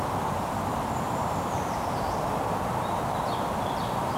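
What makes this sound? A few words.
songbird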